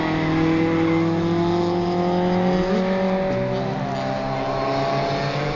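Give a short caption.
Several saloon race car engines accelerating out of a corner one after another, their notes climbing in pitch as they pass.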